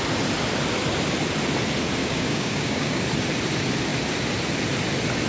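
Steady rush of water from a waterfall and the stream below it, an even, unbroken hiss.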